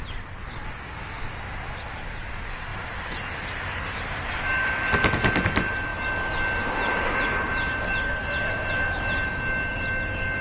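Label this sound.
train horn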